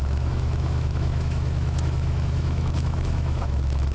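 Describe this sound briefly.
Car driving on a gravel road, heard from inside the cabin: a steady low rumble of engine and tyres on gravel.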